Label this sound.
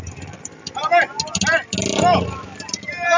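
microlight aircraft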